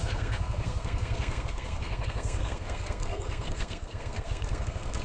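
Motorcycle engine running while the bike is ridden along a rough dirt track, with a rapid, even low exhaust beat.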